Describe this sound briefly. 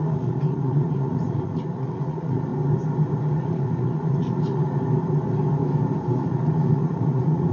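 Steady low rumble of a car driving, road and engine noise.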